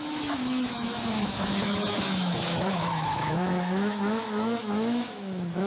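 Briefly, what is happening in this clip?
Ford Escort RS1600 rally car's four-cylinder engine revving hard, its pitch climbing and falling several times as it accelerates and lifts through corners.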